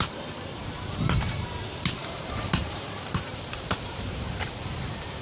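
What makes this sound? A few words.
bolo knife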